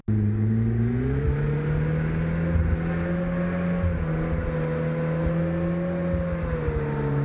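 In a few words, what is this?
car engine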